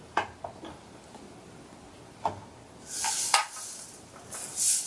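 Sprinkle-filled plastic tumbler being handled: a few light plastic clicks, then the sprinkles rattling twice as it is shaken, about three seconds in and again near the end.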